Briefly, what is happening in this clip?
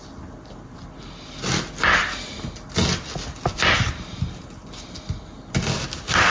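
Irregular knocks and scrapes of kitchen work with utensils, a few sharp loud ones among softer clatter and short quiet gaps.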